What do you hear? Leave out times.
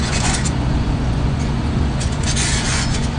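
Large engine of a heavy L&T machine running steadily, with three bursts of higher rushing noise over it.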